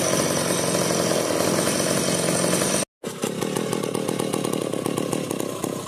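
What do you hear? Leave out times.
1990s McCulloch Pro Mac 700 two-stroke chainsaw idling steadily, running again after sitting unused for seven years.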